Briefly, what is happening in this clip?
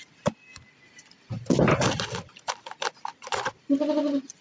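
Hands working crumbly potting soil against a black plastic polybag, with crunching and rustling and the clicks of scissors snipping small roots.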